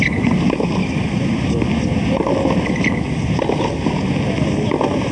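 Tennis balls being struck at irregular intervals, about half a second to a second and a half apart, some knocks followed by short high squeaks, over a steady hiss.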